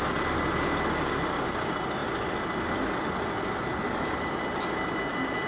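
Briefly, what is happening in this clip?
Freight train of hopper wagons rolling past at a level crossing, steel wheels running over the rails.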